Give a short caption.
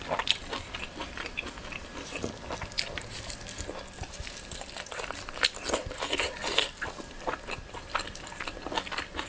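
Close-miked eating sounds: biting and chewing spiced beef ribs, a dense run of wet clicks, smacks and crunches.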